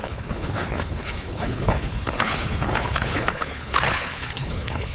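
Hockey skate blades striding and scraping on outdoor rink ice, a scrape with each stroke, over a low rumble of wind on the microphone. A louder scrape comes about four seconds in.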